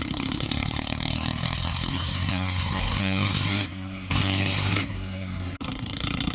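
Tractor-style engine running with a steady, rapid putter. The sound jumps abruptly a few times from about three and a half seconds in, briefly dipping and then coming back louder.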